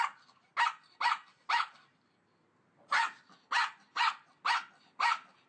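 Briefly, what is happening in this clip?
A small puppy barking in short, high-pitched barks.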